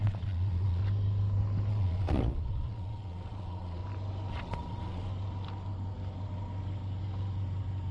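A vehicle engine idling steadily with a low hum, and one loud thump about two seconds in, followed by a few light clicks.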